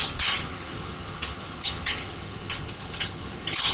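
About ten sharp clicks and pops at uneven intervals, the loudest two in the first half-second and a quick cluster just before the end.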